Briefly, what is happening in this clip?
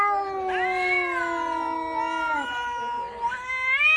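Domestic cat yowling at another cat in long, drawn-out cries whose pitch slides up and down.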